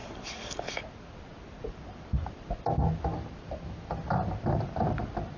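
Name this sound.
fishing gear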